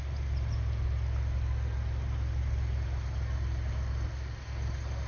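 Wind buffeting the phone's microphone: a steady, loud low rumble with little else above it.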